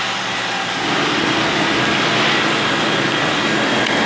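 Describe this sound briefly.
Freightliner garbage truck's engine running.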